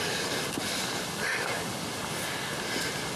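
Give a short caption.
A person breathing hard while climbing steps, in a few breathy swells, with jacket fabric rubbing on the microphone and a couple of short knocks.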